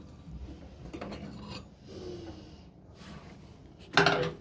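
Plastic blender jug and a metal spoon scraping and tapping against a plate while thick chocolate sauce is poured and spread over a cake. The loudest sound is a short clatter of the spoon near the end.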